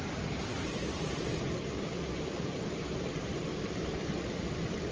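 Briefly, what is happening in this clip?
Mountain stream running over rocks: a steady, unbroken rush of water.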